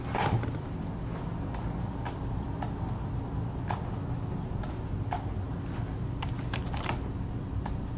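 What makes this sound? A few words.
computer mouse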